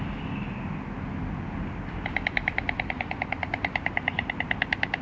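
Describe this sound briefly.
White stork clattering its bill.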